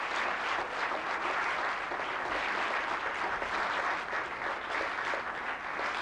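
Church congregation applauding, a steady dense clapping that starts to fade near the end.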